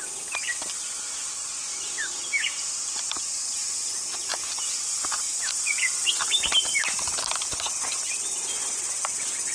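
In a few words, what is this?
birds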